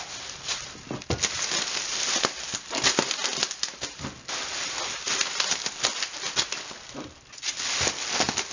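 Plastic bubble wrap crinkling and crackling loudly as it is wrapped and pressed by hand around a heavy differential, with many sharp snaps throughout. The noise eases briefly about seven seconds in, then resumes.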